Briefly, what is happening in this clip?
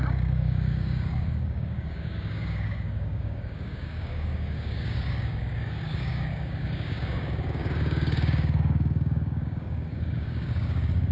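A steady stream of motorcycles riding past, their engines rumbling together, one rising in pitch as it passes close.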